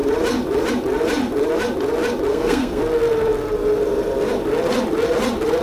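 Renault Espace F1's V10 Formula One engine running and being revved up and down, its pitch rising and falling about every half second, held steadier for a moment about three seconds in.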